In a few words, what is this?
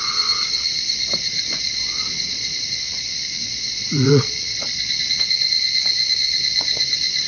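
insects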